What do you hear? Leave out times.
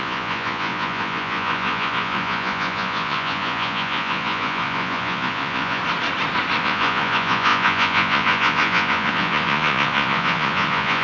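Steam locomotive working hard up a grade, its exhaust a rapid, steady chuffing over a continuous hiss, growing gradually louder.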